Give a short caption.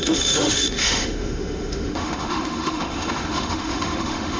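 Single-burner canister gas stove running with a steady low rush under a pot of water being brought to the boil. Over it come clicks and clinks of coffee beans handled in a glass hand grinder.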